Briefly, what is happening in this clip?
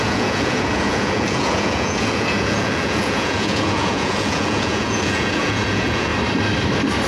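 Freight train's tank cars and a covered hopper car rolling past close by.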